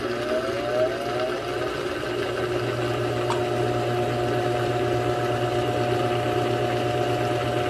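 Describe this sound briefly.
Electrolux Turbo Economia 6 kg (LTD06) top-loading washing machine spinning its basket.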